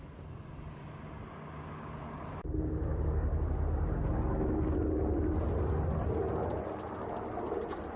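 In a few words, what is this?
vehicle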